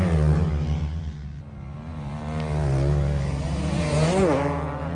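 Motocross bikes racing on sand, passing close one after another, their engines revving up and down as each goes by. The loudest pass comes near the end.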